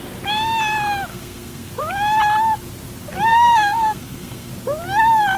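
Domestic cat meowing four times, about a second and a half apart, each meow under a second long with a rising start and a slight fall at the end.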